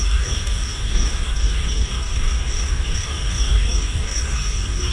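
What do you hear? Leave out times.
Night field ambience: crickets chirping in a steady high-pitched pulse, a low wind rumble on the microphone, and a faint wavering drone. The drone is a bow hummer (sanu) on an Isan kite flying high, heard from about a kilometre away, which the flyers take as a sign of strong wind aloft.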